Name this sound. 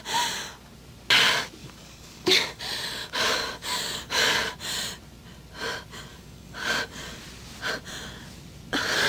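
breathing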